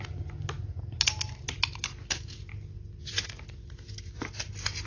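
Irregular light clicks and scrapes of a metal flashlight being handled as an 18650 battery is slid into its body and the barrel is screwed back together.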